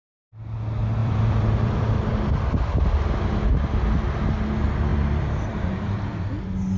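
Car cabin noise while driving: a steady low engine drone and road noise, starting just under half a second in, with a few sharp knocks around two and a half and three and a half seconds in.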